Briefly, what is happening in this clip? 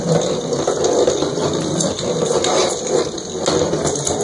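Battery-powered weasel ball cat toy, a motorized ball trailing a furry tail, whirring steadily as it rolls over a hardwood floor, with many irregular clicks and knocks as it bumps about and is batted.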